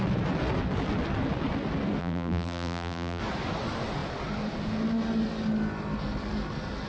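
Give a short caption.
Kawasaki Ninja 650's 649 cc liquid-cooled parallel-twin engine running hard on track, its note shifting up and down in pitch with the throttle and gear changes, under heavy wind rush on the microphone.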